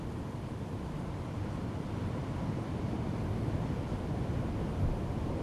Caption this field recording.
sound of the waves, Great wind and waves, Zoom H2n MS+XY